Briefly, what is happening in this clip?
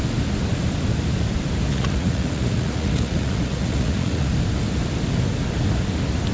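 River rapids rushing steadily: a loud, even noise with a heavy low rumble.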